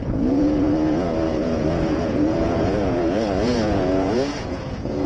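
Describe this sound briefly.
Off-road dirt bike engine being ridden over a rough trail, its pitch rising and falling again and again as the throttle is opened and closed, with brief dips where it drops off.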